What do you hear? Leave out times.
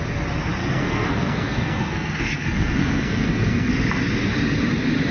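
City buses and heavy road traffic passing close by.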